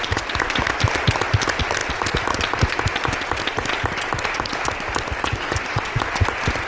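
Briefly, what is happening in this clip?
Audience and panelists applauding.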